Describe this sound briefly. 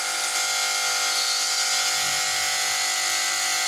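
Besan-coated potato patties (aloo tikki) sizzling as they shallow-fry in hot oil in a non-stick frying pan, over a steady buzzing hum.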